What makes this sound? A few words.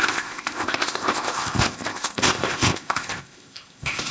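padded envelope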